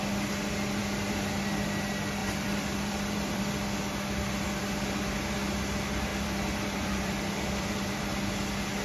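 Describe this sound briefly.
EMCO Turn 425 MC CNC double-spindle lathe running with a steady mechanical hum.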